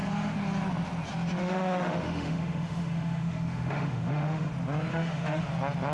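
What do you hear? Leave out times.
Race-prepared Lada saloon's engine revving up and down repeatedly as it is driven hard through tight corners, with tyre squeal as the car slides sideways.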